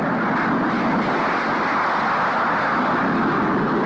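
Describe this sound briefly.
Jet engine of a Lockheed F-94 Starfire interceptor on takeoff.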